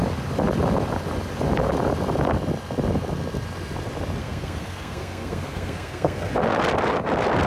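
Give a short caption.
A motor vehicle driving along a road: steady engine hum and road noise.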